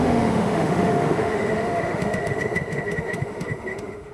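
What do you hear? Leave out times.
Honda HRM215 lawn mower's single-cylinder engine being pull-started with the choke on. About four pulls crank it over without it catching.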